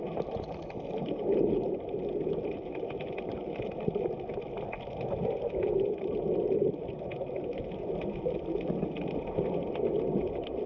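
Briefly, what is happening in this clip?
Water sloshing and rushing around a snorkeler's camera, heard muffled underwater.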